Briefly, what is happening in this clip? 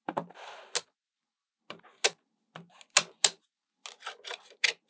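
Small magnetic balls clicking as they snap together, in quick runs of sharp clicks with softer rattling in between.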